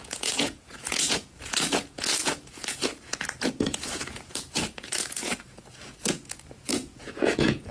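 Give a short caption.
Pink fluffy slime being stretched, squeezed and pressed by hand, giving sticky crackles and clicks in clusters.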